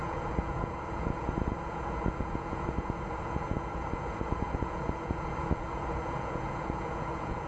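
Steady rumble and hiss with fast, irregular crackling and a few faint steady hum tones. This is the open live audio feed during the Electron rocket's second-stage engine burn.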